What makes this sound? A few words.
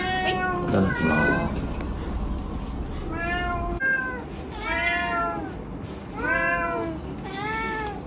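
cat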